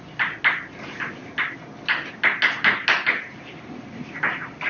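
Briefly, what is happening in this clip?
Chalk writing on a blackboard: a fast, irregular run of short taps and scratches as each letter is stroked, coming in clusters with brief pauses between words.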